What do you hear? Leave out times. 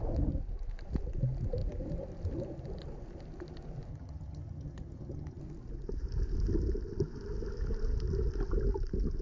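Water moving around the camera, heard from underwater as a loud, muffled low rumble with occasional brief clicks.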